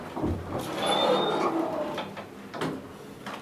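The doors of an old traction elevator being opened on arrival: a scraping, squeaky slide about a second in, then several sharp clicks of the latch and handle.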